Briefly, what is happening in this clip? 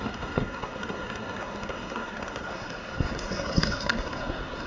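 A cat's paws and claws pattering and clicking on a hard tiled floor as it runs off with a toy in its mouth.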